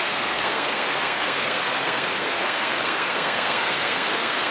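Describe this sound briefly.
Steady white-noise hiss played through a band-pass EQ in FL Studio, so it is thin in the bass and bright in the treble.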